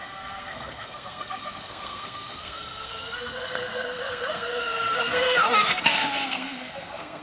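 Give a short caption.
Super Vee 27 RC speedboat's electric motor and propeller running at speed on a 6S battery: a high whine that wavers up and down in pitch.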